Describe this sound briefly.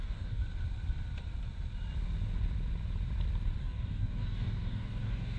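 Cruiser motorcycle engine running under way with wind noise, steady and loud, its pitch rising and easing a couple of times.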